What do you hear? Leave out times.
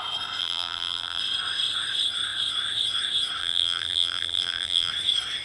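Round sharpening stone rubbed in repeated strokes over an axe bit: a rhythmic scraping of stone on steel, with a steady high ringing under it.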